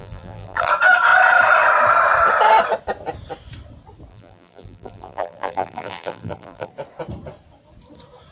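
A rooster crowing once, a loud call about two seconds long starting about half a second in, followed by quieter scattered clucks.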